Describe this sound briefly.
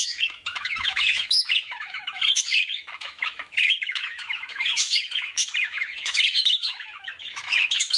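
Budgerigar chatter: a loud, unbroken stream of rapid chirps, clicks and squawky warbling notes.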